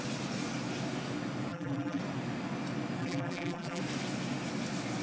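Steady low mechanical drone at an even level, with a few faint light clicks in the last couple of seconds.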